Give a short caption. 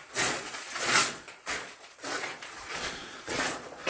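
Footsteps scuffing over a gritty, gravelly floor.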